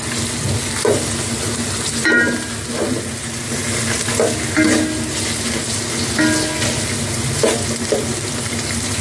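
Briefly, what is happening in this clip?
Ginger strips, onion and garlic sizzling in oil in a stainless steel pot, being sautéed. A metal spoon stirs them, scraping and knocking against the pot again and again, some strokes leaving a short metallic ring.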